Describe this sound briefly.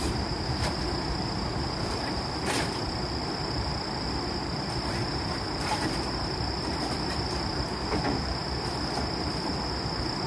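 Insects chirring steadily at one high pitch.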